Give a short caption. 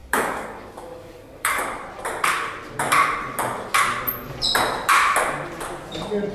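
Table tennis rallies.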